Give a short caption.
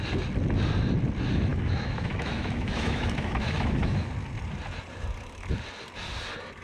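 Mountain bike descending a dirt trail, heard from a camera on the bike: tyres rolling over dirt, wind on the microphone, and the bike rattling and knocking over bumps.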